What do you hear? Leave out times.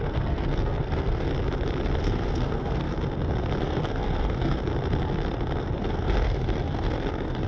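Steady wind rush on the microphone of a bicycle-mounted camera at race speed, around 23 mph, with the bicycle's tyre noise on the road surface.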